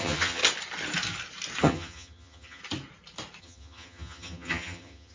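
A sheet of paper rustling and crinkling as it is handled, a soft thump about one and a half seconds in, then a few faint scattered taps.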